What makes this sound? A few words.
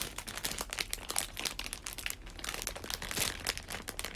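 plastic wrapper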